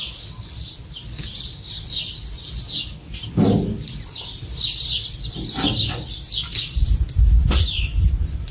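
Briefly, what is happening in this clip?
Small songbirds chirping and singing throughout.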